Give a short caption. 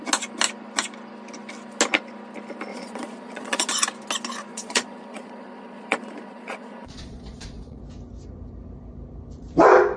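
Food-prep sounds on a wooden cutting board.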